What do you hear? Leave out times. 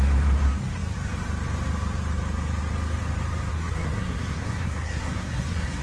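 Auto-rickshaw ride in traffic.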